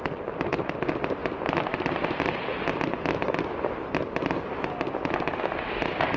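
Fireworks display: a dense, unbroken barrage of bangs and crackling pops from aerial shells bursting, at a steady level.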